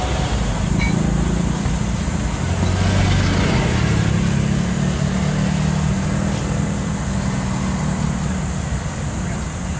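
Road traffic: a motor vehicle's engine hums steadily, and a vehicle passes with a rise in noise about three seconds in that slowly fades.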